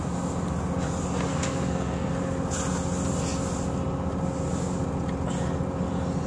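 Passenger train running, heard from inside the carriage: a steady rumble with a constant low drone, broken by a sharp click and a few short hisses.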